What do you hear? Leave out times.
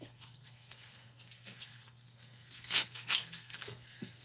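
Leaves and thorns being stripped from long rose stems by hand.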